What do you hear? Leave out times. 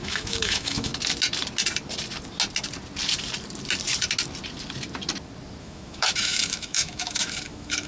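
Small metal parts and screws of a desktop CNC kit clinking and clattering on a wooden workbench as they are unpacked.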